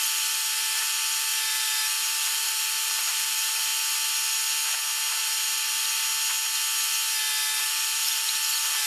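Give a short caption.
Crane hydraulics whining steadily while hoisting a scraper's heavy steel dump gate on a chain.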